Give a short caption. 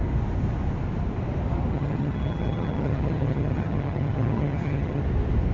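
Steady outdoor city background: a continuous low rumble of road traffic with faint voices of passers-by.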